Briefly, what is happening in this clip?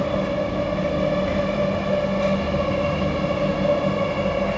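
Paris Métro MF 77 train heard from inside the passenger car as it runs.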